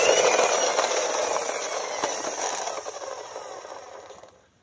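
Plastic toy fire truck pushed along concrete and let go: a whirr that rises in pitch as it is pushed, then a rolling, rattling whirr that fades away as the truck slows.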